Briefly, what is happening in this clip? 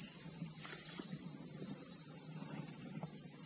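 Steady, high-pitched insect drone.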